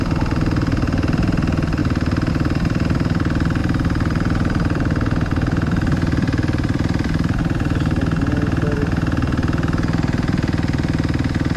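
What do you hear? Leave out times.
Four-stroke single-cylinder dirt bike engines running steadily at or near idle.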